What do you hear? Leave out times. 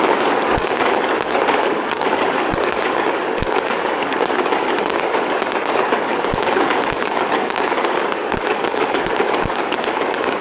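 Fireworks going off in rapid succession.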